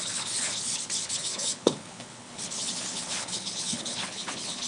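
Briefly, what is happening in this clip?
Marker pen writing on a whiteboard: faint, repeated short scratchy strokes as letters are drawn, with a few light clicks.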